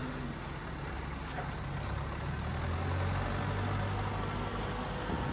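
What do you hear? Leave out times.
Diesel engine of a Terex TX wheeled loader running and revving up and down as the loader works a bucket of manure.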